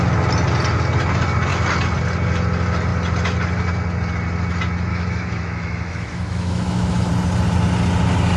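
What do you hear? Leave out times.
Claas Axion 850 tractor's six-cylinder diesel engine running steadily under load while pulling a soil cultivator. Its deep hum swells and fades as the tractor passes, with a few sudden jumps in level.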